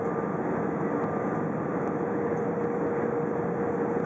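Steady roar of engines and airflow heard inside the cabin of an Airbus A320 descending on approach, with a steady mid-pitched tone held over it.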